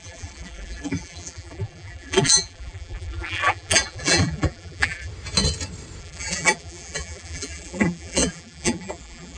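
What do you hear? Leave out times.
Allen key turning a bolt into the metal rail track of a truck-bed rack.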